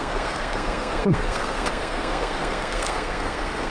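Steady rushing of river water. About a second in, a man gives a brief vocal sound that falls in pitch.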